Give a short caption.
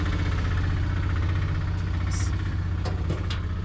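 A tuk-tuk's small engine running steadily.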